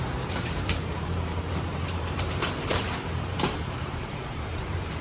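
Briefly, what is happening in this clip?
Small cardboard boxes and their packaging being handled and opened: scattered taps, flap rustles and crinkles over a steady low hum.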